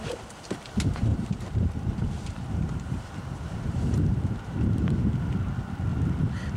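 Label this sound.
wind noise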